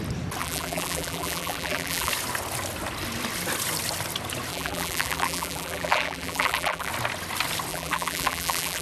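Swimming-pool water trickling steadily. It starts abruptly about half a second in, with a few brief louder spots later on.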